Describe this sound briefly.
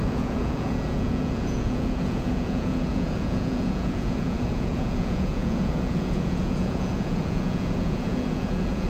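Air handling unit fed by chilled water running steadily: an even, continuous machine drone with a strong low hum and a faint steady high whine.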